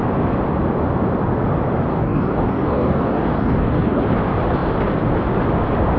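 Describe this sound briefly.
Whitewater rapid rushing close around a kayak: a steady, loud wash of churning water with no letup.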